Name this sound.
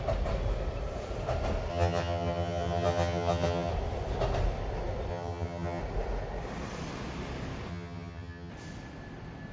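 train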